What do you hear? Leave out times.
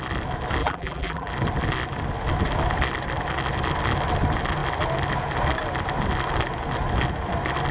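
Wind rushing over the microphone of a camera on a bicycle being ridden, with tyre and road noise: a steady low rumble and hiss.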